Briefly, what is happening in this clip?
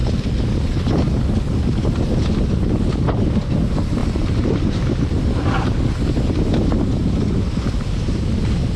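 Steady wind noise on the microphone over the low rumble of a mountain bike's tyres rolling fast on a grassy track, with a few brief knocks from bumps.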